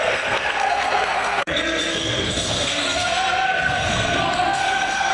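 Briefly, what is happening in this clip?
Live basketball game sound in a gym: the ball bouncing on the court amid voices and shouts from players and crowd.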